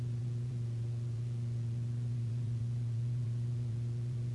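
A steady low hum with a couple of fainter higher tones above it, unchanging throughout, and no other sound.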